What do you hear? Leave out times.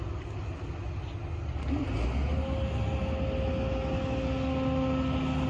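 Pickup truck engine running as the truck maneuvers a gooseneck trailer loaded with pier sections.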